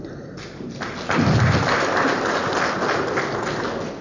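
Audience applauding: a spread of many hands clapping that starts about a second in, peaks quickly and then slowly tapers off.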